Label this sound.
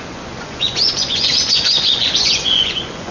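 bird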